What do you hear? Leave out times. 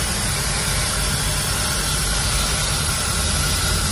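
Loud air conditioning in a Scania OmniExpress coach, blowing with a steady hiss over a low rumble from the bus.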